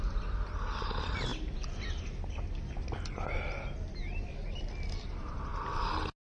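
Small birds chirping and twittering in short calls over a steady low rumble. The sound cuts off suddenly a little over six seconds in.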